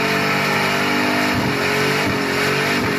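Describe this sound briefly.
Car engine held at high revs during a burnout on a wet track.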